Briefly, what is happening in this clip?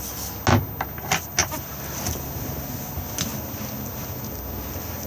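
A caravan's hinged wooden under-seat locker lid and panel being closed.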